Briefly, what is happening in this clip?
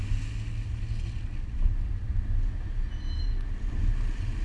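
2001 Subaru Forester with its flat-four engine driving across a wet sandbar: a steady low rumble of engine, tyres and wind buffeting the camera mounted outside the driver's window. Three washes of hiss come through.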